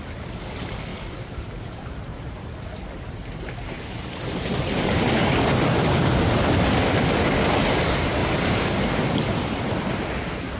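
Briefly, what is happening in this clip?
Ocean waves surging against a boulder breakwater.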